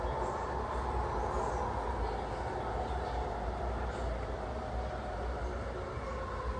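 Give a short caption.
Driverless Sydney Metro train (Alstom Metropolis) heard from on board as it brakes into an underground station platform.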